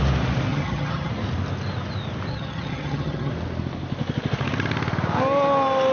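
Vehicle engine and road noise heard from inside the cab, fading out; near the end a calf bawls, one long, loud call that sags slightly in pitch.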